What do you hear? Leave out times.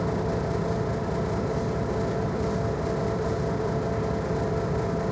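Inside a Mercedes-Benz O405GN² articulated bus running at a steady pace: an even drone of engine, drivetrain and road rumble with a steady whine running through it, unchanging in pitch.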